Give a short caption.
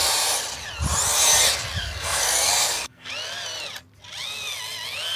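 Small electric motors and gearbox of a toy Ripsaw-replica RC tank whining in several bursts. The pitch rises and falls as it speeds up and slows.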